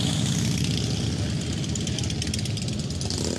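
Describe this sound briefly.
Cruiser motorcycles passing one after another at parade pace, their engines making a steady, deep low-pitched sound.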